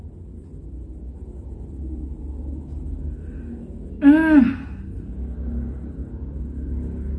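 A woman's short appreciative vocal sound, pitch rising then falling, about halfway through, as she reacts to a scent, over a steady low background rumble.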